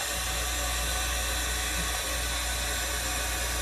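Steady hissing noise with a low hum underneath, unchanging throughout.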